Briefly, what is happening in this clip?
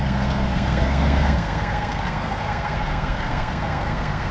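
HMMWV (Humvee) V8 diesel engine working under load as the truck drives off-road.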